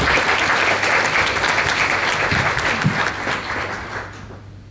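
Audience applause, dense clapping that fades out about four seconds in, followed by a single sharp knock near the end.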